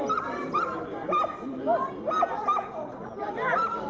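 A dog barking and yipping repeatedly, in short high calls several times a second, over background chatter of people.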